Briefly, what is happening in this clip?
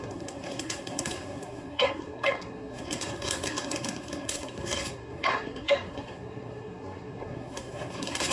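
Metal cookware clattering: a utensil clinks against a pan in a few short, ringing taps, mostly in pairs. Between them come stretches of crackling sizzle as chicken strips cook on a grill pan.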